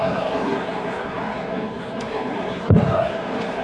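A steel-tip dart hits a Unicorn bristle dartboard once, with a single sharp thud about three seconds in, over the low murmur of an arena crowd.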